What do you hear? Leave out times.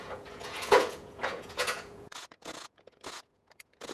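Metal clattering and knocking as the sheet-metal back panel and chassis of a Peavey XR-1200 powered mixer are handled and taken off, in several separate bursts.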